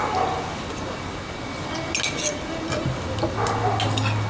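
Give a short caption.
Light clinks and taps of kitchen utensils on cookware: a handful of sharp, separate strikes.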